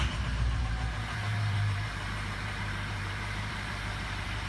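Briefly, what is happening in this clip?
Ford 6.0L Power Stroke V8 diesel on a cold start.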